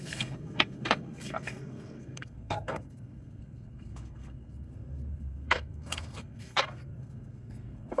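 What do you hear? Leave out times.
Kitchen handling sounds: scattered sharp clicks and knocks of glass and plastic bottles and small jars being picked up and set down on a counter beside a gas stove.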